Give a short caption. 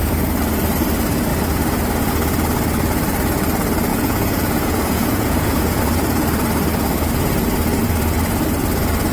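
Sikorsky S-70i Firehawk helicopter running on the ground during engine startup: its twin turboshaft engines give a steady high whine over a low rumble as the main and tail rotors turn.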